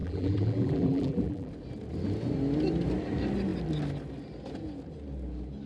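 Jeep engine revving up and easing back twice while it drives an off-road course, heard from inside the cab.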